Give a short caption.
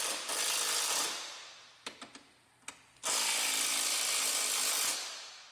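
3/8-inch cordless impact wrench hammering in bursts as it loosens bolts along the top of a truck fender: five bursts.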